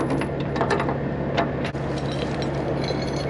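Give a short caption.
Steel tie-down chains clinking and clanking in irregular strikes as they are handled, over a steady engine hum.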